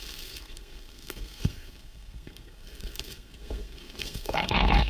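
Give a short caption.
Footsteps crunching through a thin layer of snow over dry leaf litter, with irregular steps and crackles.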